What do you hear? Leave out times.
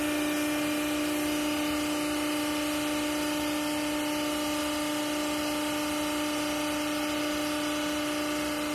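Hydraulic pump unit of a vertical used-clothes baler running with a steady hum.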